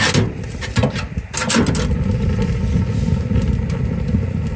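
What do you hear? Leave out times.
Several sharp metallic clicks and clanks from a titanium wood stove's door being shut and latched.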